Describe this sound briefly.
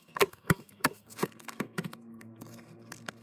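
Basketball dribbled on an outdoor hard court.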